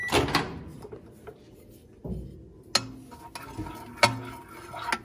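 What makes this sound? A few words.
spoon and bowl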